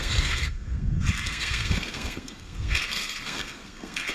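Small spinning reel being cranked to reel in a hooked fish, its gears whirring in three spells with short pauses between turns.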